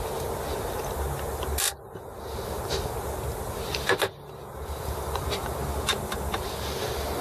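Small steel internal parts of a Sturmey-Archer S5C hub clicking and clinking as they are handled and set down on the bench. There is a sharp click about two seconds in, a quick double click a little after four seconds, and a few lighter ticks.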